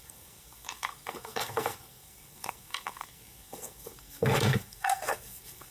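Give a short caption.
Rolls of washi tape being handled inside a hard plastic pineapple container: scattered light clicks and knocks of tape against plastic.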